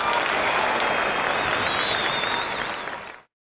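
Audience applause, a dense patter of many hands clapping, with a high wavering tone over it for about a second near the middle. It tapers and cuts off abruptly about three and a half seconds in.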